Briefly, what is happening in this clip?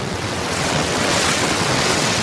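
Wind rushing over the microphone on a moving ferry's open deck, mixed with the churn of water in the ship's wake.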